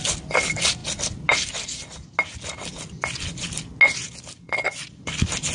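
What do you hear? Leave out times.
Stone pestle grinding and knocking in a stone mortar (cobek and ulekan), crushing chilies, shallots and lamtoro seeds into sambal.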